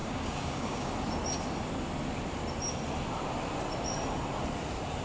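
Steady low background noise with a short, high chirp repeating about every second and a half.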